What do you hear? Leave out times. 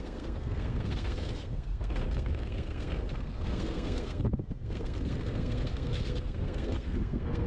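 Propain Tyee mountain bike descending a dirt trail at speed: wind buffeting the microphone over tyre noise on the soft ground and the bike rattling.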